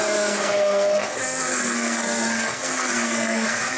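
Stick blender running in a stainless steel pot of butternut squash soup, puréeing the chunky soup smooth. The motor whirs steadily, its pitch rising slightly about one and a half seconds in and dipping briefly a few times.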